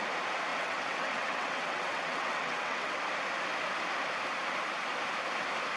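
Heavy monsoon rain pouring steadily: a dense, even hiss that does not change.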